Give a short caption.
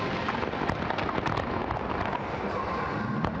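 Large fireworks display at full barrage: a dense, continuous rumble of shell bursts with many sharp crackles.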